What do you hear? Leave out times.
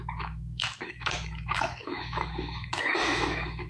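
Close-up chewing of a mouthful of soft DiGiorno pan-pizza crust, with many short wet mouth clicks. There is no crunch because the crust is soft.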